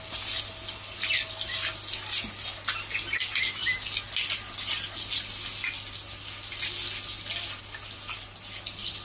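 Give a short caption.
Water from a hose splashing and spattering unevenly over an old steel bicycle as it is washed down.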